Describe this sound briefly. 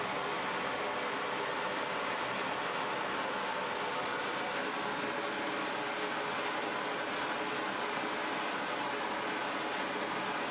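Natural gas and air brazing torch burning on a brazing hearth with its air fan running: a loud, steady rushing hiss.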